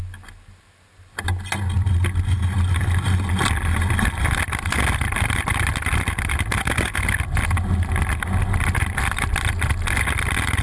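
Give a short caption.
Wind and road rumble on a bicycle's handlebar-mounted GoPro as the bike rides along: a steady heavy low rumble with frequent small rattles and crackles.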